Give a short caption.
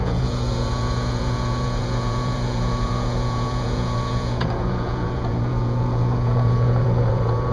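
Drill press running with a steady hum while an abrasive pad in its chuck engine-turns a metal dash insert.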